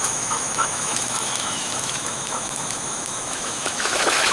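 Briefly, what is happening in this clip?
Footsteps on the creek bank.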